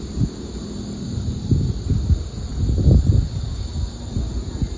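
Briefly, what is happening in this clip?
Steady evening chorus of insects, a continuous high-pitched buzz.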